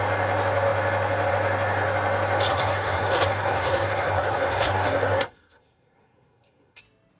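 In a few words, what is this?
power tools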